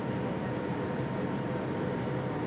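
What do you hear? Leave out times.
Steady cabin noise of an MD-82 airliner climbing out after takeoff: the rear-mounted Pratt & Whitney JT8D turbofans and rushing airflow make an even roar with a constant hum at a couple of fixed pitches.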